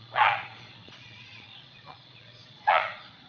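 Two short, loud animal calls, about two and a half seconds apart, over a low steady background hum.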